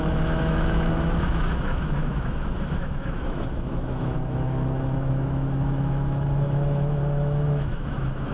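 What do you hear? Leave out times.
Ford Focus RS's turbocharged 2.3-litre four-cylinder pulling hard on track, heard from inside the cabin.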